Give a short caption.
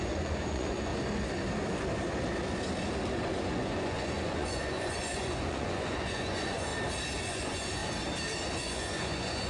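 Freight locomotive's air horn sounding the grade-crossing signal.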